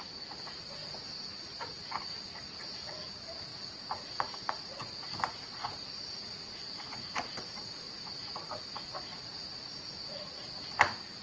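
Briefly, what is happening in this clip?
Scattered light plastic clicks and taps as a DDR2 memory stick is handled and fitted into a motherboard memory slot.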